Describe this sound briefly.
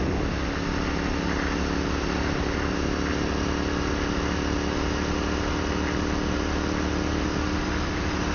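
Royal Enfield 650 parallel-twin motorcycle engines running steadily at highway cruising speed, the engine note holding nearly constant with slight drifts in pitch, over wind rushing on the microphone.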